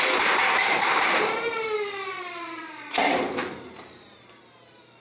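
Modified Nerf Demolisher flywheel blaster firing foam darts in quick succession, about five sharp clacks a second over the whine of its flywheel motors. About a second and a half in the firing stops and the motors wind down with a falling whine; past halfway a single loud snap, the loudest sound, cuts through as the whine dies away.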